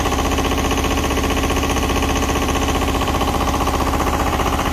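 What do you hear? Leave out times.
Two-cylinder Lombardini diesel engine of a Sahlins 3300 hydraulic cable winch trailer running steadily while it drives the winch.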